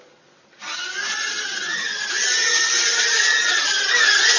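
Mini drone's motors and propellers starting up about a second in, then a steady high whine that wavers slightly in pitch as it flies.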